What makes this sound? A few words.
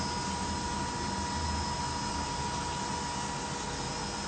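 lathe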